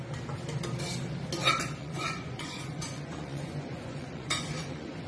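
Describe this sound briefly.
A metal spatula scraping out a non-stick kadai and clinking against it and the rim of a stainless steel pot: a series of sharp clinks at irregular intervals, with scraping in between, over a steady low hum.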